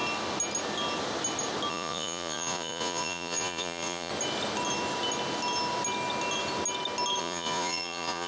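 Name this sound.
wind chime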